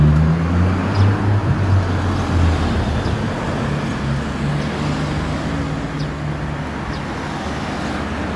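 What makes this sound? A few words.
motorcycle exhaust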